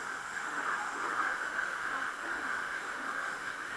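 Waltzer fairground ride running, heard from inside a spinning car: a steady rolling mechanical noise of the cars going round the undulating track, swelling a little about a second in.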